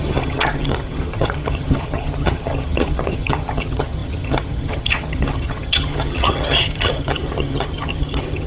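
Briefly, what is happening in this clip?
Crunchy chatpate snack being chewed with the mouth: many sharp, irregular crunches as bites of the dry spiced mix are broken up.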